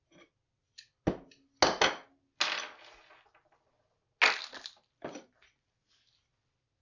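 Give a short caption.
Hammer and punch tapping on the steel shell of a riveted mower deck sheave, knocking out the drilled-down rivets: irregular sharp metallic taps and clinks, often two or three in quick succession, with loose metal pieces rattling between them.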